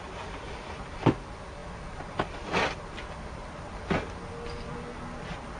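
A taped cardboard parcel being handled: a few sharp knocks against the cardboard, the loudest about a second in, and a short scraping rustle near the middle.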